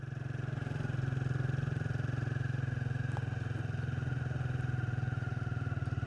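A vehicle engine running steadily while under way, picking up about half a second in and easing off near the end, with a faint steady whine above the engine note.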